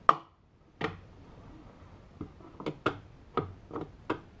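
Folding footpedal of a Solowheel Xtreme electric unicycle being flipped and wiggled by hand, giving a string of irregular sharp clicks and knocks, which the owner puts down to looseness in the pedal.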